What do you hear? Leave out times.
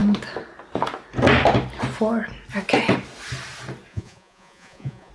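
An envelope punch board punching fold notches into patterned card stock: a string of irregular sharp clicks and thunks, with the card rustling and sliding on the desk between punches.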